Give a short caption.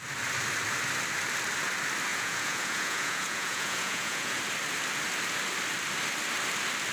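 Heavy rain pouring down in a steady hiss.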